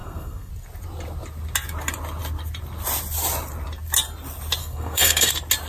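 A person crawling over sand: shuffling and scraping of body and clothing, with a quick run of sharp clicks and knocks near the end, over a low steady hum.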